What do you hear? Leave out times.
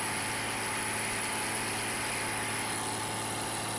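Large articulated four-wheel-drive tractor's diesel engine running steadily as the machine works in deep snow.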